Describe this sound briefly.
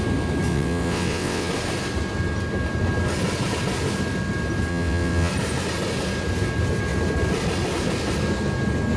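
Freight cars of a long train, tank cars and covered hoppers, rolling past close by: a steady loud rumble of steel wheels on rail with a regular clickety-clack as the trucks cross the rail joints. A thin high tone comes and goes over it.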